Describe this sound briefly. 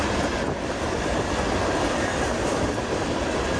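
Mixed freight train cars rolling past close by: steel wheels running over the rails in a steady noise that goes on without letup.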